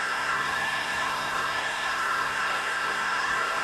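A small electric motor running steadily with an even, high buzzing whine that does not change.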